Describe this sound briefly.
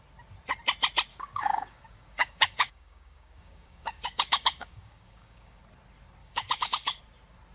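Calls of the common moorhen (trích ré).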